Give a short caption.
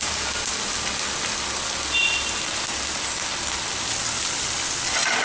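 Hot oil sizzling steadily around homemade Kurkure dough sticks deep-frying in a pan, with scattered small crackles, at the crisp, fully fried stage.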